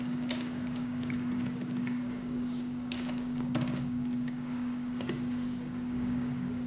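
Scattered light clicks of a computer keyboard being typed on, irregular and quiet, over a steady low hum.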